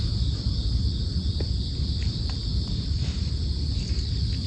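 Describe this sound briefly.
Steady high insect chirring over a low outdoor rumble, with a few faint scattered ticks.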